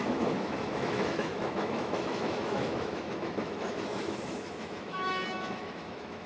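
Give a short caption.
X'Trapolis electric train pulling away.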